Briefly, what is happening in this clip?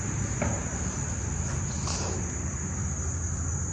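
Steady high-pitched chirring of crickets.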